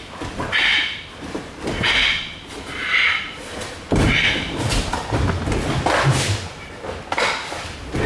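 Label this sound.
nunchaku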